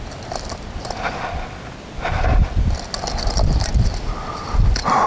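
Climbing gear on a harness rack (aluminium carabiners, cams and nuts) clinking and jangling in scattered clicks as a hand sorts through it, with low rumbles between.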